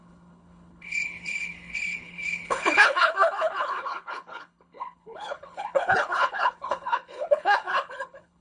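A man and a woman laughing hard in repeated bursts, with a short lull in the middle. Just before the laughter breaks out there is a high, evenly pulsing squeak lasting about two seconds.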